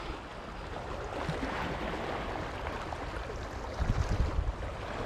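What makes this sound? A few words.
waves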